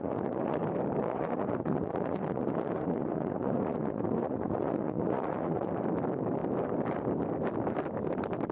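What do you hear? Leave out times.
Steady, even rushing of wind noise with no distinct events.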